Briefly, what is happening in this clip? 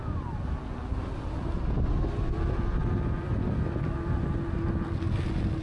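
Wind buffeting the camera microphone while riding an electric unicycle at speed, a steady rumble throughout.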